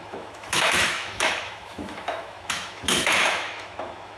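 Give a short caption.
Air hockey rally.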